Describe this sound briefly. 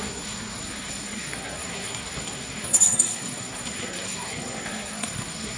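Water from a public fountain pouring and splashing steadily, under a steady low hum.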